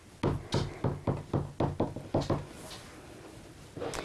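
White Art Graf carbon disc tapped against black multimedia artboard in short dabbing strokes: about ten quick, sharp taps at roughly four a second over two seconds, then stopping.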